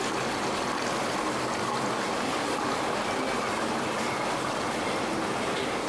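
Vinegar poured steadily from a jar through a funnel into a plastic bottle: a continuous trickle of liquid.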